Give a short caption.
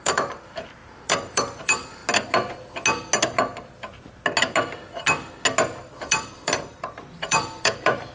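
Wrench clicking and clinking on metal hydraulic fittings as they are worked tight.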